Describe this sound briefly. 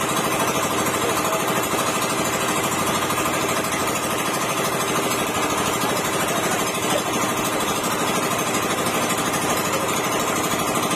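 Small engine on a bamboo outrigger fishing boat, running steadily at constant speed.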